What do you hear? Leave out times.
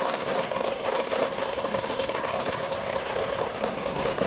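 Douglas A-1 Skyraider's Wright R-3350 18-cylinder radial engine on a cold start.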